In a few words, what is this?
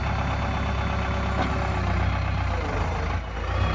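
diesel engine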